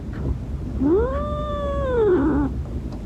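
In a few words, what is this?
cat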